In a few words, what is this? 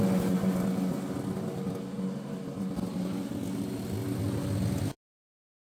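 lawn mower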